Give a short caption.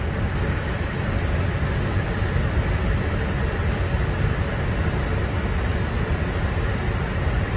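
Steady flight-deck noise of an Airbus A350 in flight: an even, unbroken rush of airflow and engine noise, heaviest in the low end.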